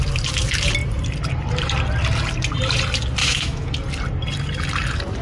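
Water being poured from a container into a pets' drinking bowl, splashing and trickling unevenly over a low steady rumble.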